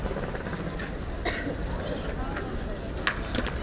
Five or six kids skateboarding.